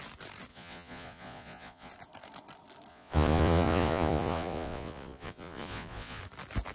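Pulsed laser cleaning an aluminium engine cylinder head: a fast, dense crackling as the beam strips grime and oxide from the metal. About three seconds in, a loud rush of noise starts suddenly and fades over about two seconds.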